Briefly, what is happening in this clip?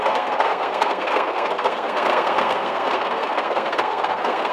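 Heavy rain drumming steadily on the metal roof of a VW Beetle, heard from inside the car.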